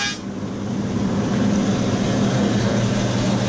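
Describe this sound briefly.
Woodmaster 725 planer cutting a hard osage orange board, its cutterhead singing with several steady whining tones.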